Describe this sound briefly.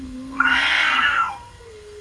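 Cats yowling at each other in a face-off: long, drawn-out, wavering wails, about a dozen of them one after another with short pauses between, the typical caterwauling of a territorial standoff between two cats.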